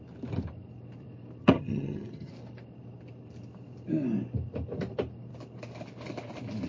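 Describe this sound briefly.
Scattered knocks, clicks and rustling of bags from someone moving about unseen while putting away groceries.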